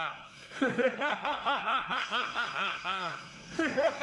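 A person laughing in a quick run of rising-and-falling bursts, several a second, pausing briefly near the start and again about three and a half seconds in.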